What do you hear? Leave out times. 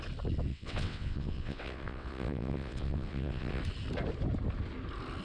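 Wind buffeting the microphone during a fast descent, with a steady rush and frequent short knocks and scrapes.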